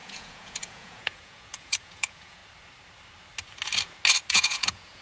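Small metallic clicks and rattles of wire ring terminals and a nut being fitted by hand onto a deep-cycle battery's threaded terminal stud: a few separate clicks, then a busier run of clicking and rustling about three and a half seconds in.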